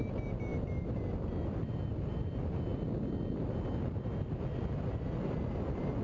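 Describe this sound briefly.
Steady rush of airflow over the microphone of a camera mounted on a paraglider's risers in flight, a dense low noise at an even level.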